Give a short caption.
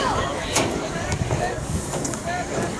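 Several voices shouting and calling out during soccer play, overlapping one another.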